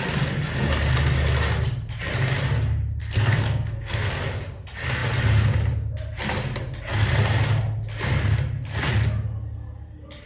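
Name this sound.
toy excavator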